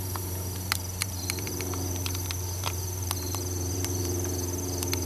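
Insects trilling steadily in the grass, a high continuous chirring, over a low steady hum, with a few faint ticks scattered through.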